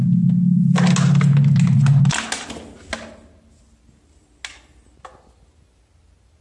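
A low, steady hum that cuts off suddenly about two seconds in, overlapped by a dense run of sharp clicks and crackles. Two single clicks follow, then near silence.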